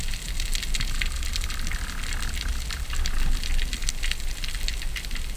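Underwater reef ambience: a dense, irregular crackle of sharp clicks from snapping shrimp, over a low steady rumble of water against the camera housing.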